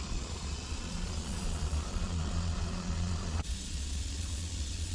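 Top-loading washing machine filling, water hissing into the drum over a steady low hum. The sound changes abruptly a little past halfway, when a midrange hum drops out.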